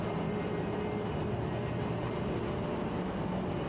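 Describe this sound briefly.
Loud, steady machinery noise of a ship's engine room, where the dual-fuel generator engines of a diesel-electric LNG carrier are running.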